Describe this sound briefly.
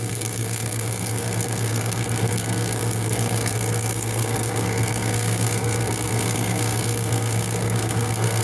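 Electric welding arc hissing and crackling in long runs on an aluminium boat hull, over a steady electrical hum from the welder.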